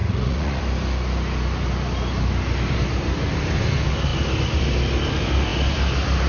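Engine of a motor vehicle running close by, its low hum rising about half a second in and then holding steady, over street traffic noise.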